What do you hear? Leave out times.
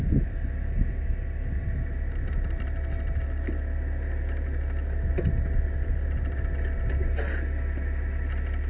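Ladder fire truck's engine running steadily with a low rumble, with scattered light clicks and knocks as someone moves over the truck's metal steps and ladder.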